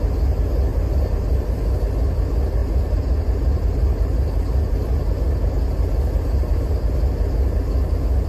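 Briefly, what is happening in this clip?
GE diesel-electric locomotive engine idling.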